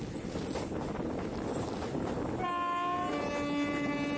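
Passenger train running, heard from an open coach door with wind rushing past. About two and a half seconds in, a train horn sounds: a short higher note and then a longer, lower one.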